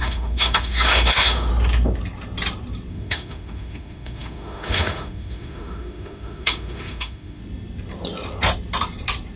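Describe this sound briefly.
Scattered clicks and light metallic clinks of hand work on an opened DLP projector's insides: sheet-metal brackets, screws and needle-nose pliers being handled.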